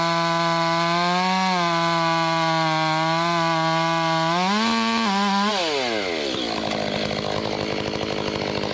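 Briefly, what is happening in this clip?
Chainsaw running at full throttle through a tree trunk, its pitch steady with a few brief rises.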